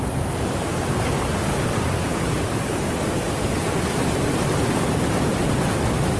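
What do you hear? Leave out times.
Heavy storm surf driven by an approaching typhoon, breaking and washing in over a rocky shore.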